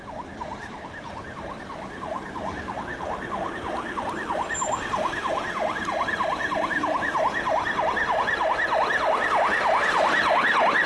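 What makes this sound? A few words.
police siren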